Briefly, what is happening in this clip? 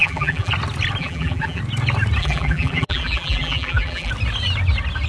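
A flock of young gamefowl chickens calling continuously while feeding, a dense overlapping chatter of short, high chirping calls and clucks.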